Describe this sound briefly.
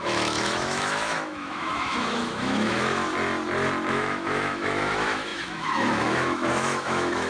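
A car doing donuts: its engine revving hard, pitch rising and falling over and over, while the rear tyres screech continuously on the pavement as they spin and smoke.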